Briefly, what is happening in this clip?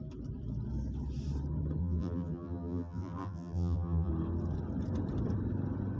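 Car running at low speed, its engine and road rumble heard inside the cabin.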